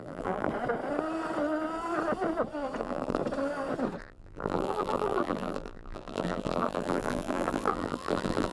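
Razor MX650 electric pit bike with a 72 V MY1020 motor kit pulling away on loose dirt: the motor whines, its pitch rising and falling with the throttle, as the rear wheel spins and sprays dirt and gravel. The sound drops briefly about four seconds in, then picks up again.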